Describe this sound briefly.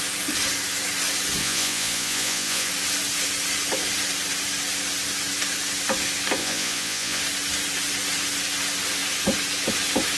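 Sliced vegetables sizzling in a nonstick frying pan as a wooden spoon stirs and turns them, with scattered sharp knocks of the spoon against pan and plate.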